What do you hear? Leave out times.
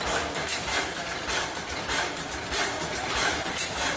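A 15-horsepower side-shaft stationary gas engine running steadily, with a fast, even run of mechanical clicks from its valve gear over a constant engine din.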